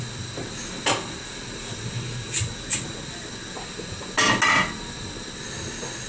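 Frying pan and kitchen utensils knocking and clinking as they are handled: a few light clicks, then two louder knocks in quick succession about four seconds in.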